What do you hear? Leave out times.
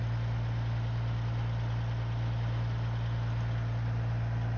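Peterbilt semi truck's diesel engine idling steadily at a raised idle, bumped up because the engine has not been warmed up.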